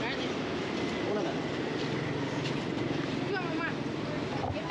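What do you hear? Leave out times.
A large coach bus's engine idling at the curb, a steady low hum, with people talking nearby over it.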